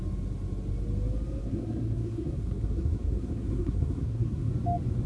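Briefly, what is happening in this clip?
Low road and engine rumble heard inside a moving Mercedes-Benz car's cabin.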